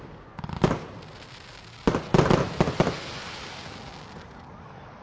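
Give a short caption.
Aerial fireworks firing and bursting in a rapid series of sharp bangs.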